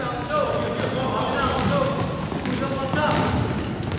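A basketball dribbled on a hardwood gym floor, with sneakers squeaking sharply a couple of times, amid players' and spectators' voices echoing in the gym.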